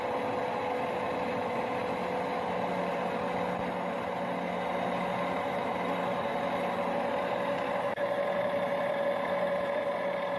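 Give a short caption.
Gear-cutting machine running steadily as it cuts teeth into a steel pump shaft: a continuous mechanical hum with a steady whine.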